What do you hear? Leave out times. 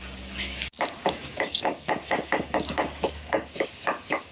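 Wooden cooking stick mashing mukimo in a metal pot.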